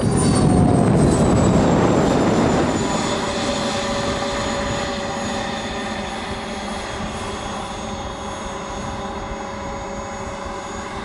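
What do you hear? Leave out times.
Jetcat P120 model jet turbine whining as the model lands and rolls out, settling to a lower pitch.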